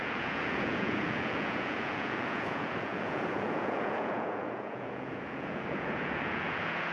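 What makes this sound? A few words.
ocean waves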